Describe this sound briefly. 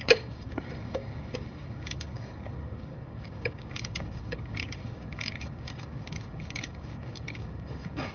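Small ratchet wrench clicking in short runs, with metallic scrapes, as it works the mounting bolt of a camshaft position sensor.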